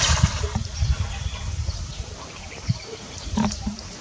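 Long-tailed macaques giving a few short, low grunts, over a low rumble that is loudest at the start.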